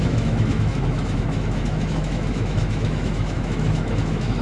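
Steady low rumble of background room noise, even and unbroken, with no distinct events.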